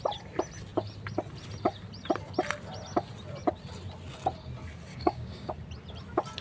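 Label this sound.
hen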